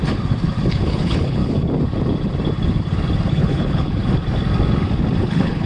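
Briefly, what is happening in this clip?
Motorcycle engine running steadily while it is ridden along a road, with a dense low rumble throughout.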